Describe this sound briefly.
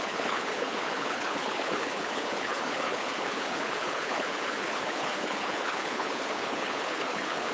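Steady, even rushing of flowing water from a nature-sounds recording, unchanging throughout.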